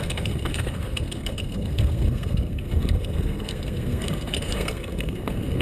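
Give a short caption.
Downhill mountain bike running fast down a dirt trail: a steady low rumble of tyres and air over the microphone, with many short clicks and rattles from the bike over the rough ground.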